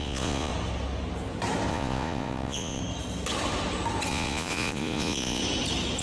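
Badminton rally: sharp racket strikes on a shuttlecock and shoes squeaking on the court floor, the sharpest hit about four and a half seconds in.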